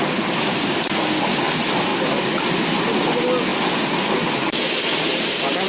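Heavy rain falling steadily on wet pavement, a constant hiss of drops, with faint voices underneath.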